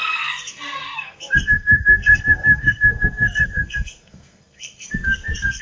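Young sooty-headed bulbul (kutilang) fledgling calling: a steady, wavering high call from about one and a half seconds in to about four seconds, and again near the end, over a rapid patter of soft low thumps. Short high chirps repeat throughout. The bird is about a month old and still learning to sing.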